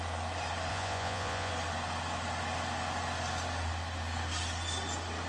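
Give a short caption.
Heavy diesel earthmoving machinery running steadily.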